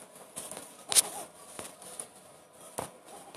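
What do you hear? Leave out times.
Goat kids' hooves stepping and rustling in straw bedding, with a few short sharp clicks.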